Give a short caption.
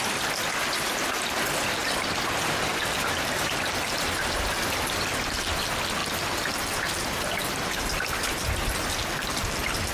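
Heavy rain falling: a steady hiss with many separate drops pattering.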